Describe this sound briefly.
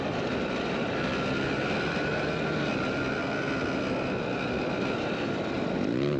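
Off-road motorcycle engine revving up and down as the bike is ridden on a dirt track, its pitch repeatedly climbing and dropping.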